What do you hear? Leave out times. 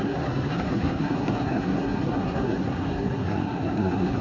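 Kubota DC-105X combine harvester's diesel engine running steadily under load as the machine cuts and threshes standing rice, a loud, even drone that holds without change.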